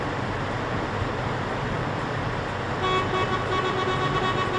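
A truck air horn sounds about three seconds in and is held for a couple of seconds, a steady multi-note blast, over a steady background din of a crowd of show trucks.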